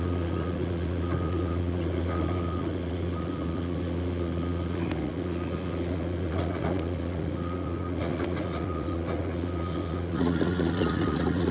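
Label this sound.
excavator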